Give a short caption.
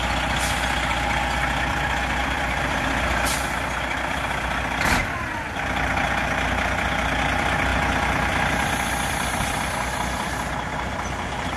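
Cabover semi truck's diesel engine running at low speed as the truck pulls out, with a few short sharp hisses or clicks along the way.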